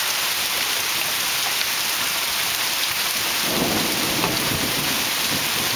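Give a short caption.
Heavy rain falling steadily in a thunderstorm.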